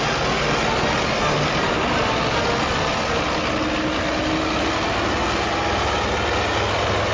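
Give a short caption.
Wheeled tractor's diesel engine running steadily at low revs.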